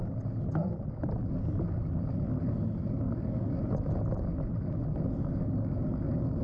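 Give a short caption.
Steady low rumble of wind on the microphone and knobby tyres rolling over a dirt trail as a mountain bike is ridden, with scattered clicks and rattles from the bike over bumps.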